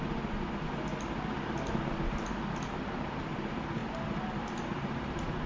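Computer mouse buttons clicking about eight times at irregular intervals, several as quick double clicks, over a steady background hiss.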